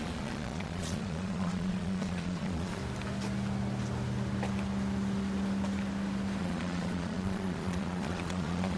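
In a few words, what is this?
motorboat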